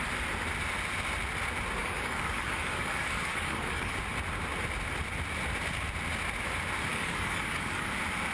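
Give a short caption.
Loud, steady rush of freefall wind buffeting a helmet-mounted camera's microphone.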